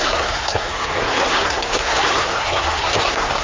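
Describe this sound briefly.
Steady running-water sound, a continuous trickling and rushing with small irregular splashes.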